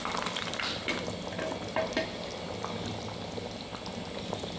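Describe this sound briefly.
Thick rice-and-milk pudding bubbling and plopping in a metal pot as a spatula stirs it, with scattered clicks and scrapes of the spatula against the pot.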